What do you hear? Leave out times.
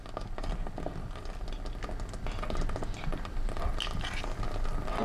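Rarebit sauce (butter, flour, ale and cheese) sizzling and crackling in a saucepan on the hob.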